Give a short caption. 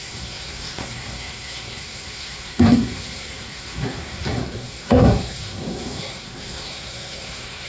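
Kitchen bowls and utensils knocking on a tabletop.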